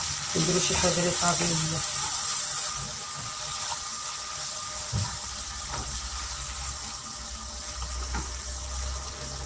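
Minced meat sizzling in a hot frying pan while it is stirred with a wooden spatula, a steady frying hiss.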